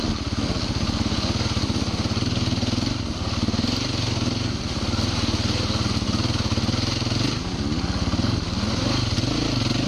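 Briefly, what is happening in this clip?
Dirt bike engine running under throttle on a trail ride, its pitch rising and falling as the rider works the throttle.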